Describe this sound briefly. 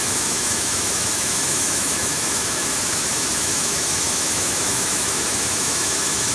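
Vegetable spray washing machine running.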